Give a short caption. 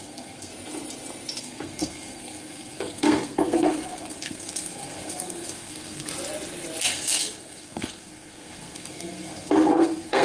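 Chopped garlic and ginger sizzling steadily in hot sesame oil in a pan. There are a few knocks early on.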